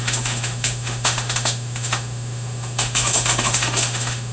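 Typing on a computer keyboard: quick runs of key clicks in two bursts with a pause between, over a steady low electrical hum.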